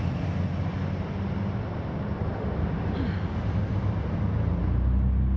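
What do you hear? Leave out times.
Steady road and traffic noise heard from a moving bicycle, cars passing close by.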